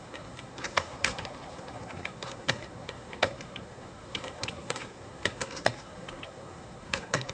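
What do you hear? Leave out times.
Typing on a computer keyboard: scattered keystrokes in short, irregular runs with pauses between them.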